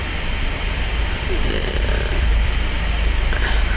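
A steady low background hum with a faint, soft sound about halfway through; no clear sound of the polishing itself.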